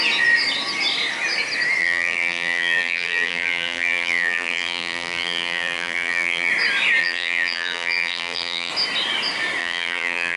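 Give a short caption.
Dawn chorus.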